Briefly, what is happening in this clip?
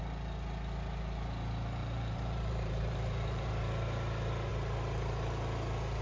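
Honda GX390 single-cylinder four-stroke gas engine on a water sprayer skid, running steadily.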